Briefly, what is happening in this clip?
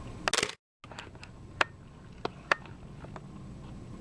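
Canon PowerShot S5 IS taking a still picture while recording video.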